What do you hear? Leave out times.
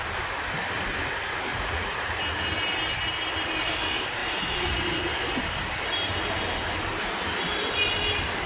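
Heavy rain falling steadily on a shack's tarpaulin and plastic sheeting, a constant even hiss.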